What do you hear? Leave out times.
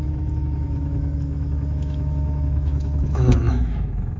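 Steady low rumble of a Toyota Camry driving slowly, heard from inside the cabin: engine and road noise.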